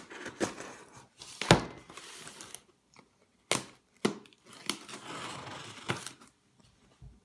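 Cardboard shipping box handled on a wooden table, with a loud knock about one and a half seconds in as it comes down. Then scissors scrape and slice along the heavily taped seam of the box, with several sharp knocks and stretches of crinkly scraping.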